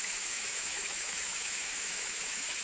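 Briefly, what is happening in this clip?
Rainforest insects droning steadily in a high pitch.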